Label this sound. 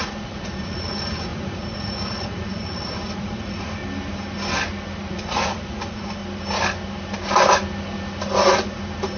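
clicks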